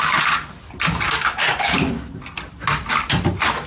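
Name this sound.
dish rack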